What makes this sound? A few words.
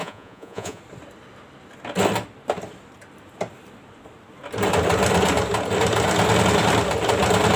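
sewing machine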